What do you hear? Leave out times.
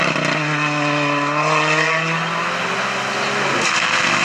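Rally cars at full throttle on a stage, one after another: each engine note climbs and drops back in steps as it shifts up through the gears. The first car accelerates through several gear changes.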